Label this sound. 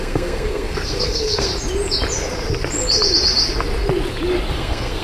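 pigeon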